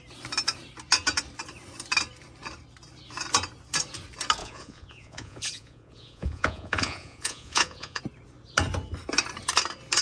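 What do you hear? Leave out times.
Metal tool clinks and clicks from a socket and breaker bar, lengthened with a cheater pipe, being fitted and worked on the brake caliper bracket bolts to break them loose.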